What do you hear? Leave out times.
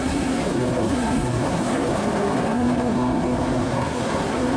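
Ferrari 250 GTO's 3.0-litre Colombo V12 heard from inside the cockpit while driving.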